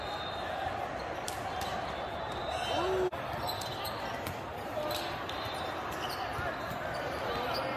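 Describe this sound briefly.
Indoor volleyball game in a large, echoing hall: a steady din of crowd and other courts.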